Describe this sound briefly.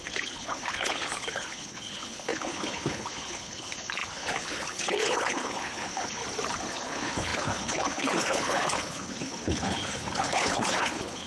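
Kayak paddle strokes swishing through the water in irregular bursts, with a few light knocks in between.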